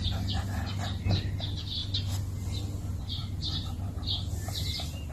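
A small bird chirping repeatedly, short high notes about two or three a second, over a low steady hum.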